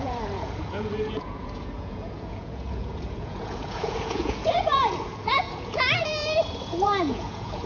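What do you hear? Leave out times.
Splashing water from a child swimming front crawl in a pool.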